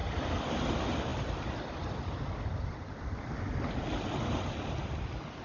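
Small sea waves washing in at the shore, with wind buffeting the microphone in a low rumble. The wash swells about half a second in and again about three and a half seconds in.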